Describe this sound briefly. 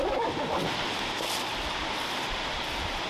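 James Baroud hard-shell rooftop tent being pushed shut.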